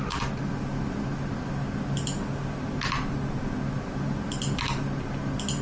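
Computer keyboard keys and mouse buttons clicking: about seven short, sharp clicks scattered irregularly over several seconds, as Blender shortcut keys are pressed, over a faint steady low hum.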